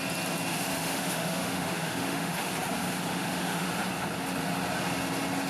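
Kobelco SK140 crawler excavator's diesel engine running steadily under working load as the boom and bucket move, with one sharp knock about two and a half seconds in.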